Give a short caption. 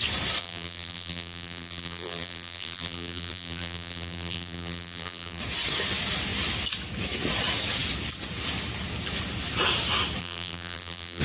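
Slurping spoonfuls of soup and chewing, in irregular noisy sips, with a metal spoon now and then clinking against a ceramic bowl.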